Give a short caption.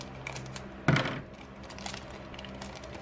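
Foil trading-card booster pack wrapper crinkling and being torn open, with the cards being slid out.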